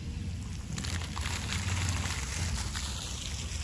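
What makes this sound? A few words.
fountain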